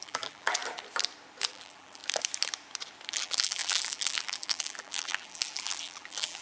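Thin clear plastic bag crinkling as fingers handle and open it, with irregular crackles throughout.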